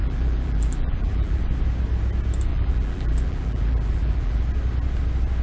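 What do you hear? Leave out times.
Steady low rumbling background noise with a hiss over it, and a few short sharp clicks from a computer mouse scattered through it.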